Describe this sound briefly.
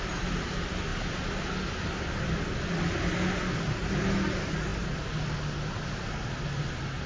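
Busy city street traffic: a steady low rumble of car engines and tyres passing, swelling a little now and then as vehicles go by.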